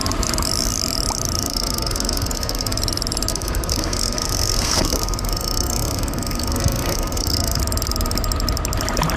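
Steady wash of flowing creek water, with a single sharp knock about halfway through and a few faint ticks near the end.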